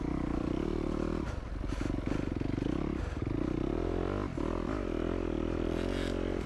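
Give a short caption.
Yamaha YZ250F's 250 cc four-stroke single-cylinder engine, with its revs rising and falling constantly as the throttle is worked through tight, slick single track. Scattered knocks and clatter from the bike run through the engine note.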